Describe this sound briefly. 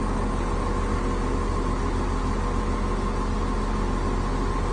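Chiltern Railways diesel multiple unit standing at the platform with its engines idling: a steady drone with a steady whine, broken by four short hisses of released air.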